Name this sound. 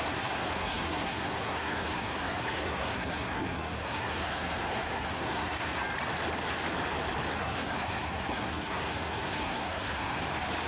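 sea waves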